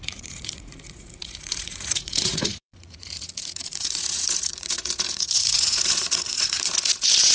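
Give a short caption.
A knife blade cutting through bars of dry, grid-scored soap, with crisp crunching and crackling as small soap cubes break off and scatter. It comes in a few separate runs.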